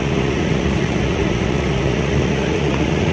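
Steady mechanical drone with a constant hum, level throughout with no distinct events.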